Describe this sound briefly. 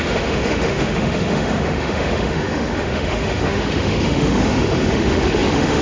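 Freight cars of a CSX local train rolling past at speed.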